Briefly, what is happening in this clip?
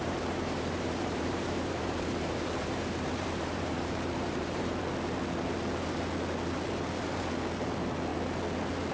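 Zenith STOL CH 750 Super Duty's piston engine and propeller running steadily at climb power, an even drone with a constant low hum.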